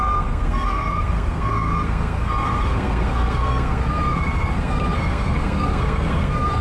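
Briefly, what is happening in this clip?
A truck's reversing alarm beeping over and over, alternating between two pitches, over the steady low running of the diesel engine as the truck hauling a stacked semi-trailer manoeuvres.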